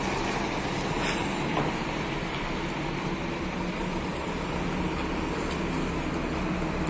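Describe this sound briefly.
Large diesel coach engine idling steadily.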